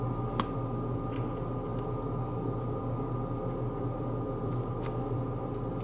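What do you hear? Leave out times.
Small laser-cut chipboard kit pieces being handled and pressed together by hand.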